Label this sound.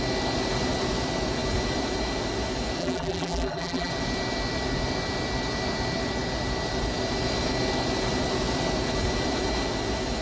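airliner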